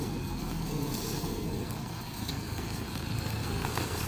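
Toyota Hilux pickup camper driving slowly up close on a dirt track, its engine running steadily at low revs.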